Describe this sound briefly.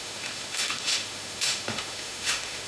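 Kitchen handling sounds: a scattered series of about eight short, sharp taps and knocks.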